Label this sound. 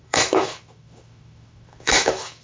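hole punch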